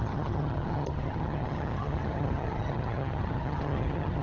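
Steady city traffic and road noise heard from a moving bicycle, under a heavy low rumble of wind on the microphone. A single sharp click sounds about half a second in.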